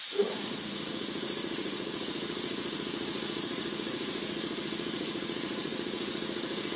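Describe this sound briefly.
Electric-motor-driven piston air compressor running.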